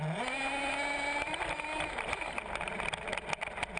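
HPI Savage RC monster truck's engine heard from on board the truck: idling, revving up just after the start and holding, then running rough and choppy with rattling knocks as the truck bounces along, and dropping back to idle near the end.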